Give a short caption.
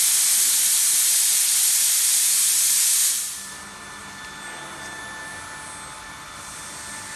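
Vacuum thermoforming machine working.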